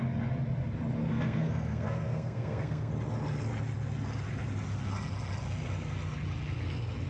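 Propeller-driven warbird piston engines droning steadily in a deep, even hum.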